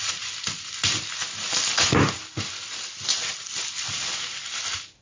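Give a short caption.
Plastic bubble wrap crinkling and crackling in the hands as it is unwrapped from a product.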